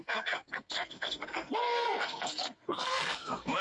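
A man laughing hard: a quick run of short, breathy bursts over the first second, then longer drawn-out voiced laughs.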